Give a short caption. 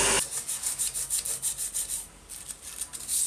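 A motor-driven wire wheel brushing rust and grime off metal parts, running steadily, in several stretches with short breaks between.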